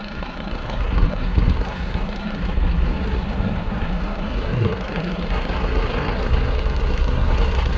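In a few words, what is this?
truck engine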